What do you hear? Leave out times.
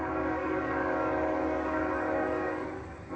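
CSX freight locomotive's air horn sounding a chord of several notes in long blasts.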